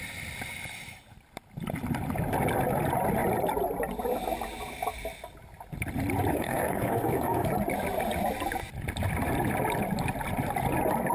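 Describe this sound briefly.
Scuba regulator breathing underwater.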